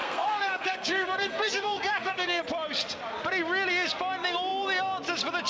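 A male football commentator speaking continuously.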